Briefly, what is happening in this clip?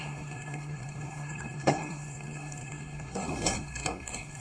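Udon hot pot simmering in a ceramic donabe: a steady bubbling hiss over a constant low hum.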